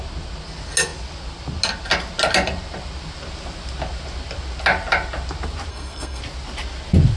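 Scattered sharp metallic clicks and clinks of a socket ratchet and wrench working the nut and jam nut on a lawn tractor's steering tie rod, with a duller knock near the end.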